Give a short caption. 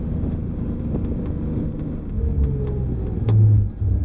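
Nissan RB25DET turbocharged 2.5-litre straight-six, heard from inside the 180SX's cabin while driving.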